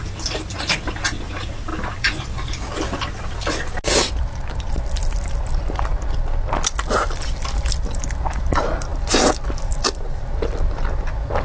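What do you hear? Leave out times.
Close-miked eating: a person chewing and biting pork and noodles, with many sharp, wet mouth clicks.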